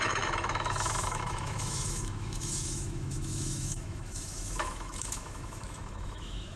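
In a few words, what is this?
lemon rubbing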